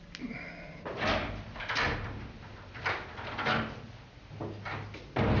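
Footsteps and knocks on a hard floor in a hallway, a few separate strikes, then a heavy door thud near the end.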